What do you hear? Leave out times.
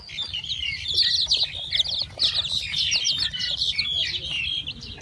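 A brood of baby chicks peeping continuously: many short, high chirps overlapping in a dense, unbroken chatter.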